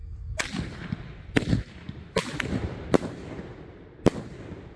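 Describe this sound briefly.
A 500-gram consumer fireworks cake firing: about a dozen sharp bangs at uneven intervals, each trailing off briefly as the shots burst.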